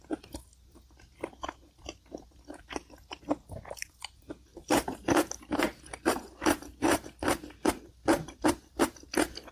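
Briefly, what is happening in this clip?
A person chewing and crunching food.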